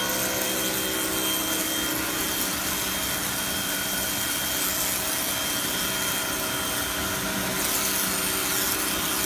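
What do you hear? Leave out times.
Realm BY01-HBE 1500 PSI electric pressure washer running, its motor and pump humming steadily under the hiss of the water jet striking concrete.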